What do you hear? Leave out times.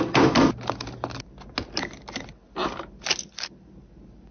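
Hand assembly of a scale RC crawler: a rubber tyre worked onto its beadlock wheel with a thin tool, and hard plastic body parts handled, giving a string of separate clicks, knocks and rustles.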